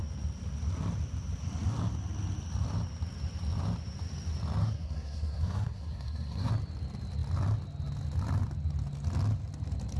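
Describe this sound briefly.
Race boat's engine running loud while warming up, with a steady low pulsing rhythm and rises in revs now and then.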